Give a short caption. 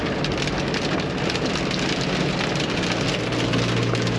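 Hail and heavy rain drumming on a tractor cab's roof and windows, a dense, steady patter of hits over the tractor's engine running underneath.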